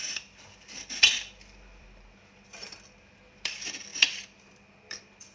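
Spoonfuls of granulated sugar being tipped into a stainless steel saucepan: several short rustling pours, each with a light clink of the metal spoon against the pan.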